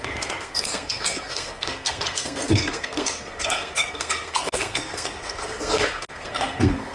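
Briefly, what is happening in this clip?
Noodles and soup being slurped from bowls by two people eating, in irregular wet sucking bursts, with occasional light clicks of chopsticks against the ceramic bowls.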